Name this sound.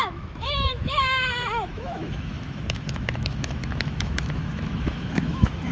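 footsteps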